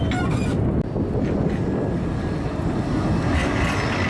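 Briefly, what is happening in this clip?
Bombardier Flexity 2 trams running on street track: a continuous rumble of wheels on rail.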